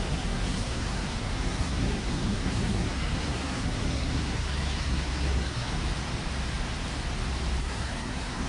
the rain is almost over - zoom - H1